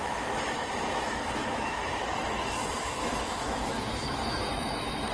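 Running sound of JR East E217-series motor car MoHa E217-31, heard from inside the car: a steady rumble of wheels and running gear. A thin high-pitched tone comes in about halfway through, and the noise grows slightly louder toward the end.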